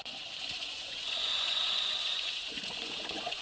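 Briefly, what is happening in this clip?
Underwater sound on a scuba dive: a steady hiss with scattered sharp clicks.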